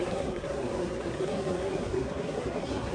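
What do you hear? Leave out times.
Bobcat 337 mini excavator's diesel engine running steadily under working load, heard from the operator's seat, with a steady whine over the rumble as the boom and bucket move dirt.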